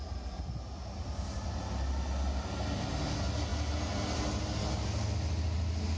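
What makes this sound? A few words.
freight train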